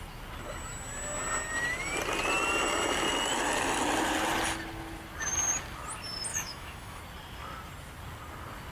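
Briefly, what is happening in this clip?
Electric motor and propeller of a ParkZone T-28 Trojan RC plane spinning up for takeoff.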